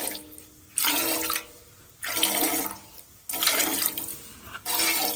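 Hand-milking a cow: squirts of milk hissing into a stainless steel pail, five faint squirts about a second and a quarter apart, each with a slight ring from the pail.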